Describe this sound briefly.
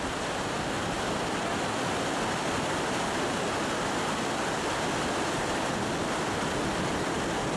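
Nisqually River whitewater rushing under a footbridge: a steady, unbroken roar of fast-moving water.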